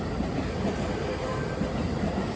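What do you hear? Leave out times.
JR West 225 series 100 eight-car electric multiple unit pulling out of the station.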